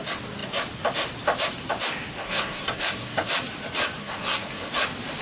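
Bananas being cut by hand for chips: short scraping strokes in a steady rhythm of about two a second.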